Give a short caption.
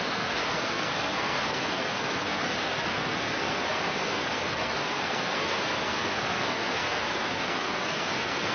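Static hiss from a blank, unrecorded stretch of videotape.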